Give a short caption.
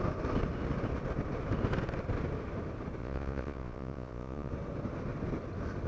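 Honda CB500F's parallel-twin engine running while riding, with wind and road noise.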